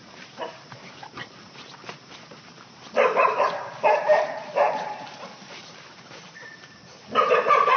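Puppies barking and yapping in play, in two bursts: one about three seconds in lasting nearly two seconds, and another starting near the end.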